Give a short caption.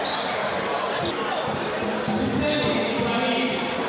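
Table tennis rally: the ball clicking off the bats and the table in quick succession, over a steady hum of chatter in the hall.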